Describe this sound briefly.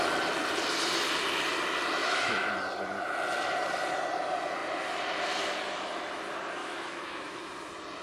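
Turbine engine and rotor of a scale model EC-145 helicopter in flight.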